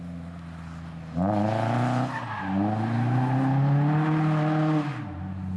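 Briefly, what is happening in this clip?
Nissan S13 drift cars' engines revving hard, the pitch climbing and falling again and again, over the hiss and squeal of sliding tyres.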